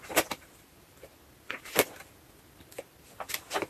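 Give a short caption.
Plastic photocard sleeve pages in a ring binder being turned one after another, giving faint crinkles and soft clicks at irregular intervals.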